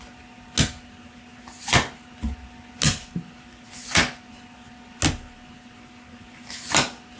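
Yu-Gi-Oh! trading cards being moved one at a time from the front of a small stack to the back: a short swish or snap of card stock sliding against card stock about once a second, eight in all.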